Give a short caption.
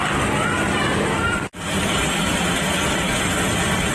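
Aquarium air bubbler and filter running: a steady bubbling and trickling of water.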